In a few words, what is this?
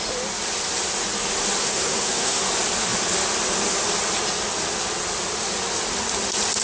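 honeybees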